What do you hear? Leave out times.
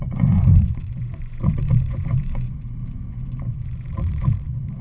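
Evinrude 50 hp E-TEC two-stroke outboard running at idle, a steady low hum, while the boat is nudged onto its trailer. Uneven low buffeting and thumps come over it.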